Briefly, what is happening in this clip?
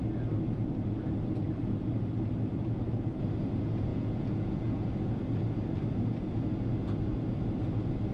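Steady cabin noise of a Boeing 777 on approach, heard from a window seat: the drone of its GE90 turbofan engines and the airflow over the fuselage, loud and unbroken, with a few faint ticks.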